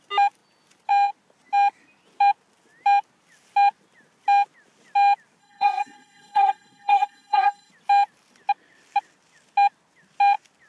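Garrett AT metal detector sounding a long run of short, identical beeps, about one and a half a second, one for each pass of the coil over a buried target. Each beep is a clean tone with no iron grunt mixed in: the signal of a high-conductivity, non-iron target.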